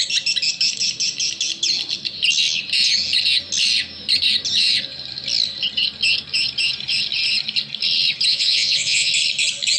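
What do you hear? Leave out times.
Recorded edible-nest swiftlet calls played through a pair of small horn tweeters on a swiftlet-house amplifier: two lure tracks at once, making a dense, high twittering chatter.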